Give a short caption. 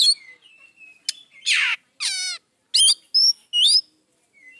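Oriental magpie-robin (kacer) singing: bursts of rapid, varied whistled phrases with short pauses between, broken by a few harsh, scratchy notes.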